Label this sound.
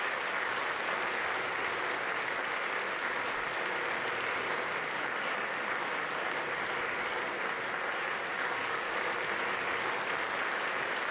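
audience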